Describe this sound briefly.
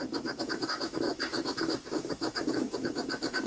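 Coin edge scraping the latex coating off a paper scratch card in quick, repeated strokes.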